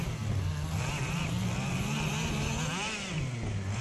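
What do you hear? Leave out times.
Small two-stroke petrol engine of an FG Marder RC buggy (25cc), revving up and dropping back again and again as the buggy is driven round the track.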